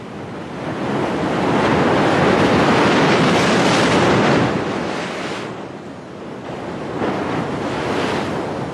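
Sea waves breaking against a rocky shore: one large surge swells up over a few seconds and falls away, then smaller breakers wash in near the end.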